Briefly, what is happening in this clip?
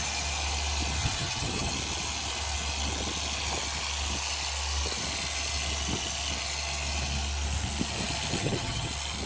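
Electric machine polisher running steadily on the car's paint with a yellow pad and fine polish, the finishing step after compounding.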